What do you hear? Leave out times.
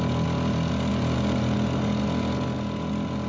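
Honda 2.3 hp air-cooled four-stroke single-cylinder outboard running steadily on a top-speed run, pushing a canoe along.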